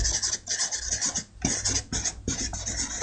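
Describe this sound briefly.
Marker pen writing on flip chart paper: faint scratchy strokes coming in short runs, with brief pauses between letters and words.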